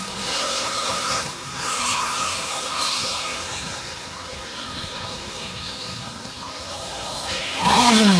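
Small engines of remote-controlled racing speedboats whining across the water, the pitch dipping and climbing again several times as the boats throttle and turn. Near the end, a louder and closer engine revs in quick repeated bursts that rise and fall.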